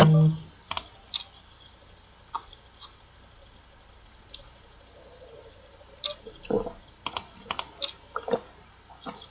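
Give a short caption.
Sparse sharp clicks at a computer during online poker play.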